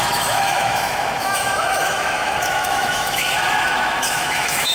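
Basketball game in an echoing gym: the ball bouncing on the hardwood court, short sneaker squeaks and players' and bench voices. A high steady whistle starts about four and a half seconds in, the referee stopping play.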